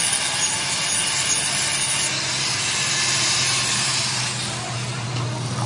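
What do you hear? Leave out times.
Angle grinder with a flap disc grinding a steel hydraulic cylinder rod.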